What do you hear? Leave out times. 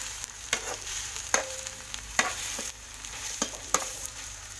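Omelette sizzling steadily in an aluminium frying pan, with a slotted spatula scraping and tapping against the pan in irregular strokes.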